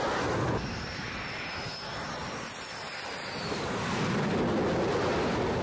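Jet noise from F/A-18 fighters flying past, a steady rushing sound mixed with wind, with a thin high whine that falls in pitch from about a second in.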